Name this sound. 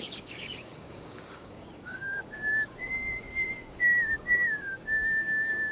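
whistling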